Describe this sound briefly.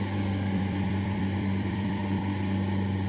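Kubota combine harvester's diesel engine running steadily under load as it cuts and threshes rice: a continuous low hum with a slight regular pulse.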